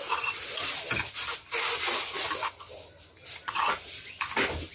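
Slurping and chewing noodles in a stretch of wet mouth sounds, then a few sharp clicks of a metal fork against the plate near the end.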